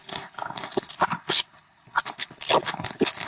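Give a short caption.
Typing on a computer keyboard: irregular runs of key clicks.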